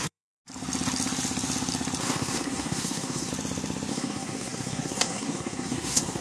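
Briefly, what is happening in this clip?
A small engine running steadily with an even pulse.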